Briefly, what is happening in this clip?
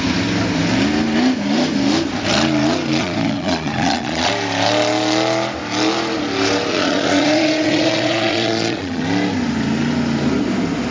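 Ford Bronco mega mud truck's V8 engine revving hard under throttle on a mud track, its pitch rising and falling again and again as the driver works the gas.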